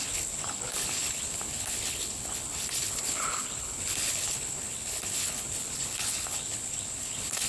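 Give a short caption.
A steady high-pitched drone of insects in the forest.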